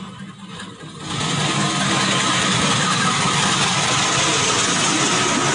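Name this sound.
train horn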